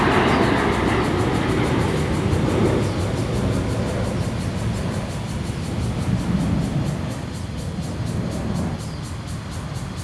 Zhonghua Rd., Hualien City - under the trees
under the trees, Traffic Sound, Cicadas sound, Fighter flying through, Train traveling through
Zoom H2n MS+XY
Hualien County, Taiwan, 29 August 2014